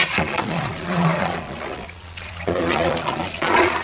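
Meat and broth sloshing as a long metal ladle stirs them in a large cooking pot, with a few sharp knocks near the start and one more near the end.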